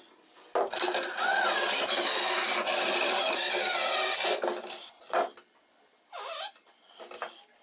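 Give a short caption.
A homemade plywood jig scraping and shaving plastic as it is worked around the rim of an orange plastic pipe.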